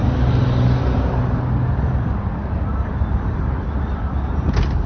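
Street traffic: a motor vehicle's engine running close by, with a steady low hum over a traffic rumble. One sharp click comes near the end.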